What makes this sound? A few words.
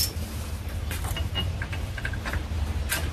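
bolts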